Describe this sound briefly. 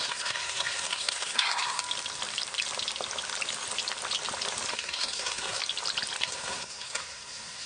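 Masala-coated fish pieces deep-frying in hot oil in a black iron wok.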